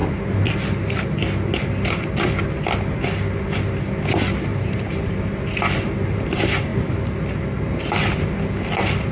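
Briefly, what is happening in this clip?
Hand kneading a flour and semolina dough in a plastic bowl as water is worked in: irregular short clicks and scrapes, with the bangles on the wrist clinking, over a steady low hum.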